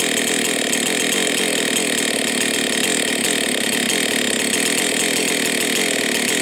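Husqvarna 272 XP chainsaw's two-stroke engine idling steadily while the saw rests on the ground.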